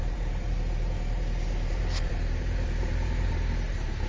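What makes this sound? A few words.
crane engine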